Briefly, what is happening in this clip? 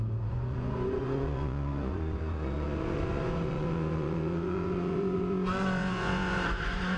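VW Lupo race car's engine heard from inside the cabin.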